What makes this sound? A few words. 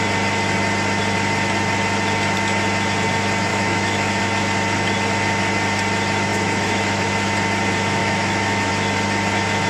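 lathe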